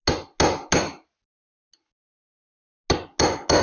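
Small ball-peen hammer tapping a metal punch to drive a piston's wrist pin back through the piston, sharp metallic clinks. Three quick taps, then after about two seconds another run of four taps near the end.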